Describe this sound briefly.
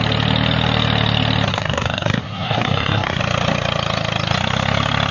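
An engine running steadily with a low, even pulse.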